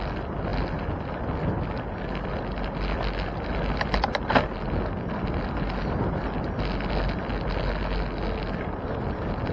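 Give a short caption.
Wind rumbling on the microphone over steady road noise from a moving bicycle.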